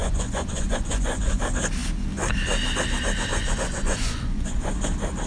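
Montblanc Meisterstück fountain pen's medium nib scratching across notebook paper in quick back-and-forth zigzag strokes. The scribble runs up and down, then side to side about halfway through, then back to short strokes near the end.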